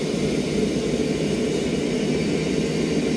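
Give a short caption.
Vacuum cleaner drawing the air out of a vacuum compression storage bag through its hose.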